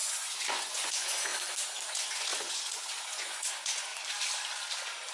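Rubbish fire burning paper and household trash, a steady crackle with frequent sharp, irregular pops.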